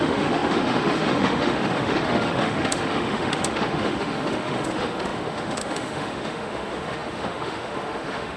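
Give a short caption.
Narrow-gauge diesel locomotive hauling a short train of wagons, its engine and wheels running.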